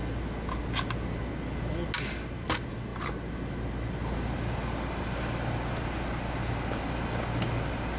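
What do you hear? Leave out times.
Clicks, knocks and scrapes of a DeWalt D25871 jackhammer's plastic and metal housing being handled and laid on a wooden workbench, over a steady low hum.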